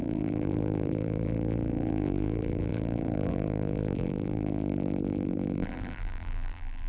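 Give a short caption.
Dirt bike engine running on a trail ride, its revs rising and falling with the throttle.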